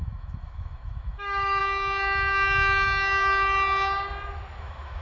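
Horn of an over-60-year-old locomotive on the approaching train, sounding one steady blast of about three seconds that starts nearly one and a half seconds in. A low rumble runs underneath.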